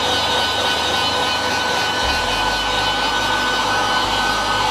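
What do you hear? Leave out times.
Handheld heat gun running steadily, its fan blowing hot air with a constant hiss and a steady high whine, curing the hot-melt powder on DTF transfer film.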